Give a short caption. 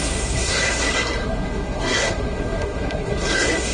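Hand file rasping across the bevel of an unhardened 4142 steel hot-cut chisel held in a vise.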